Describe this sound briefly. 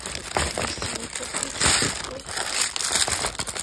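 Plastic packets of flower bulbs crinkling and rustling as they are handled and unpacked, with many small irregular crackles.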